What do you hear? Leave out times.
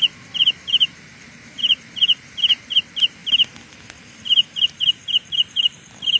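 Carolina ground cricket chirping.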